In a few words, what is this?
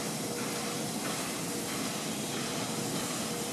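steam locomotive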